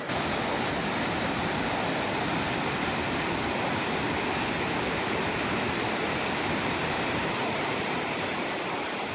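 A waterfall about 100 feet tall running heavily, its white water crashing down over rock cascades close by in a steady, full rush. It eases a little near the end.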